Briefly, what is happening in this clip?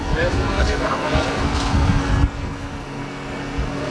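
Boat engine running steadily under way, with rushing water and wind noise.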